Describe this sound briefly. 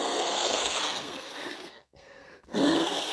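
A person with a heavily congested head cold blowing their nose hard: a short blast.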